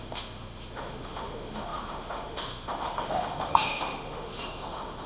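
Table tennis ball clicking off bats and table in an irregular rally rhythm, with more knocks from other tables. The loudest is a sharp knock about four seconds in, with a short high tone after it.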